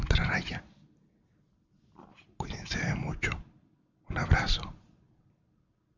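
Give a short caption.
A man whispering close into a microphone, ASMR-style, in about four short phrases separated by pauses.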